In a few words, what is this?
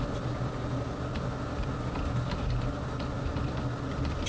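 lightstick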